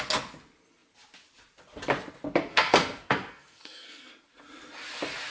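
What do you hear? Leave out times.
Plastic parts of a motorhome roof-hatch blind cassette being handled and fitted.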